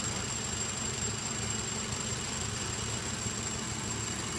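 1/8-scale live-steam Shay locomotive engine running steadily under steam on a stand: a continuous hiss with fast, even mechanical running beneath it.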